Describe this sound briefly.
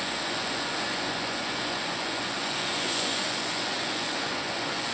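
Compressed-air paint spray gun hissing as paint is sprayed onto a car's body, over a steady rush of air.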